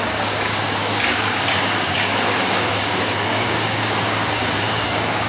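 Lamborghini Aventador police car's V12 engine running at low speed, a steady low hum under a wash of noise, with a few faint ticks about a second and a half to two seconds in.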